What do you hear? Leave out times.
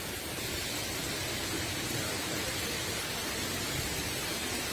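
Torrential rain pouring down in gusty wind, a steady hiss over a low rumble.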